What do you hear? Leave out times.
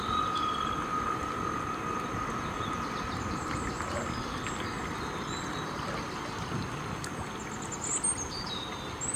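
Outdoor wind-and-water ambience with small birds chirping now and then.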